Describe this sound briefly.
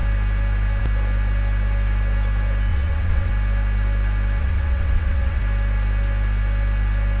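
Steady electrical mains hum: a strong low drone with several fixed higher tones above it. It does not change throughout.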